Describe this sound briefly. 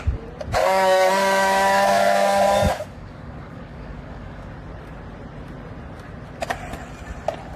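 Battery-powered handheld strapping tool working plastic strap around a bale.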